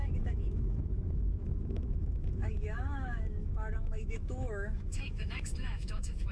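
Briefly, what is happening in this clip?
Steady low road and engine rumble inside a moving car's cabin, with people's voices talking over it on and off.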